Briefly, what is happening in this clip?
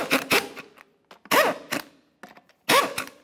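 Repeated short bursts of ratcheting clicks from a long-handled torque wrench tightening the wheel's lug nuts down to torque, 122 foot-pounds.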